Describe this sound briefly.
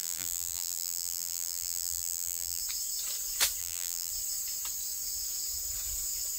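Steady high-pitched chirring of insects in the surrounding vegetation.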